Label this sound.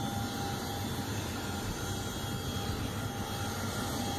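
jet engine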